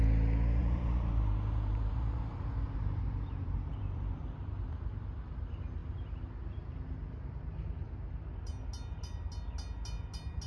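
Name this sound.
crossing bell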